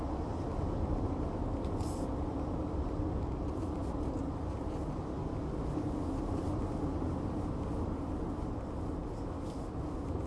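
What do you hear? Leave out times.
Steady low road and engine noise heard inside the cabin of a 2020 Toyota RAV4 with a 2.5-litre petrol engine, cruising at an even pace on the expressway.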